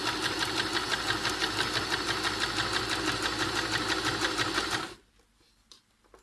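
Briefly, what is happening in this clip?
Electric domestic sewing machine running at a steady fast speed, stitching a straight seam through fabric and a zipper.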